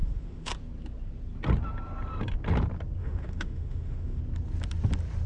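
A baitcasting rod cast: a quick swish and the reel's spool running out, then a few short clicks and rattles as the reel is worked, over a steady low hum.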